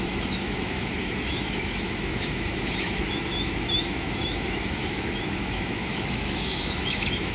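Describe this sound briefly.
Outdoor natural ambience: a steady low rumble and hiss, with short high bird chirps a few times.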